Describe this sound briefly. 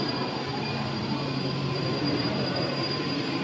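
RC helicopter flying low, its motor and spinning rotor blades running steadily with a high whine over a whooshing noise.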